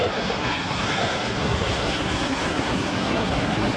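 Boeing 787 Dreamliner's jet engines as it passes low on short final, mixed with a steady hiss of strong wind and heavy rain beating on an umbrella over the microphone.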